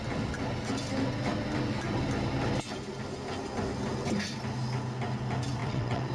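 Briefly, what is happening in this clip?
Spring lock washer wire coiling machine running as flattened steel wire is fed through its rollers and wound into a tight coil, a steady mechanical clatter with rapid rattling clicks.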